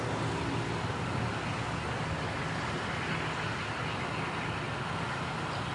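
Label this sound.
engine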